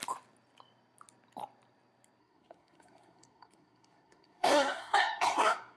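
A woman coughing hard three times in quick succession, set off by a burning horseradish-flavoured snack that has made her eyes water.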